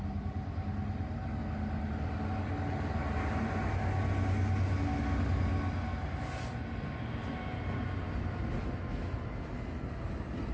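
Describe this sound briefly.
Class 66 diesel freight locomotive.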